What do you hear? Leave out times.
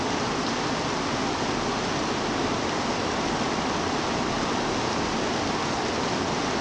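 Torrential rain pouring down on foliage and water, a dense, steady hiss.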